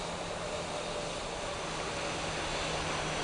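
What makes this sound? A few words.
jet engine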